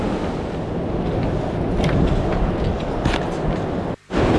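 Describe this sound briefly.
Wind buffeting the microphone over ocean surf washing on rocks.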